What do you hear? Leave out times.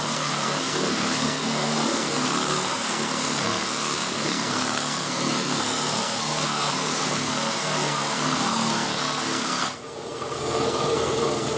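Pneumatic air file (straight-line sander) with 40-grit paper running steadily, its air motor hissing and the paper rasping across body filler on a repaired door bottom.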